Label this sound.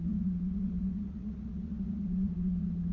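train carriage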